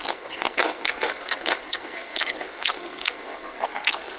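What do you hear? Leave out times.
Close-miked eating by hand.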